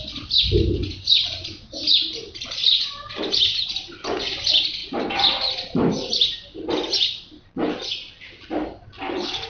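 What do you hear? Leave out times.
House sparrows chirping.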